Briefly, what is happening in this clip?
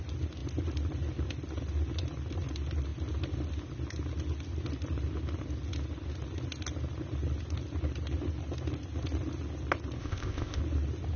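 Firewood crackling in a stove: irregular sharp snaps and pops over a steady low rumble.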